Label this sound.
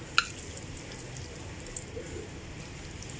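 chopsticks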